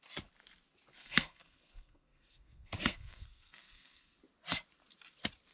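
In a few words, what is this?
hoe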